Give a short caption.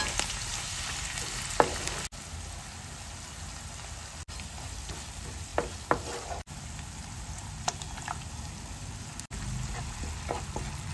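Food sizzling as it fries in a pan, with stirring and occasional sharp clicks of a utensil against the pan. The sound comes in short edited segments.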